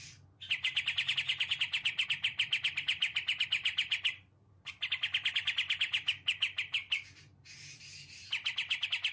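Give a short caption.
Kapas tembak bulbul singing.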